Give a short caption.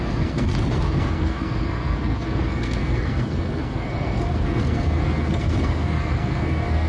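Car driving on a muddy dirt road, heard from inside the cabin: a steady engine and tyre drone.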